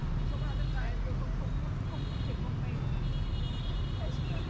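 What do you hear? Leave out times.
Busy city street with a steady rumble of motorbikes and cars, people's voices close by and a few short high-pitched tones.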